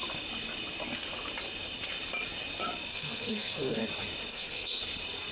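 Crickets chirping in a fast, steady pulsing trill, with a few faint clinks of steel dishes.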